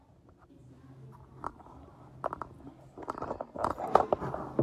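Handling noise from a tablet and the recording camera being picked up and moved: scattered clicks and taps, growing into a dense run of crackling and knocking from about three seconds in.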